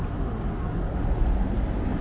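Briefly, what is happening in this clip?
Street ambience of a city.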